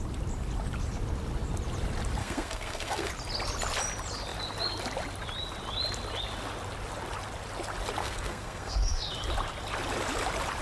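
Outdoor ambience: a steady low rumble with a few short, high bird chirps, a cluster in the middle and another near the end, and a soft low thump about nine seconds in.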